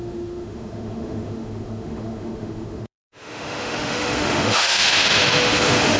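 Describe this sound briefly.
A steady low hum.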